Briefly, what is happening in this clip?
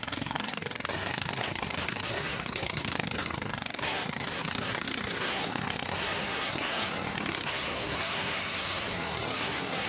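Small single-cylinder Ryu petrol engine idling steadily while its carburettor is being adjusted.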